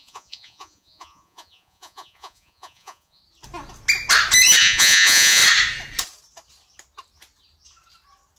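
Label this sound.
francolin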